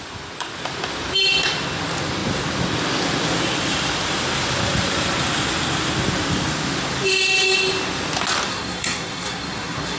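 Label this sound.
vehicle horn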